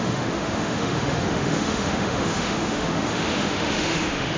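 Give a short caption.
Airbus H145 rescue helicopter's twin turboshaft engines and rotor running loudly and steadily.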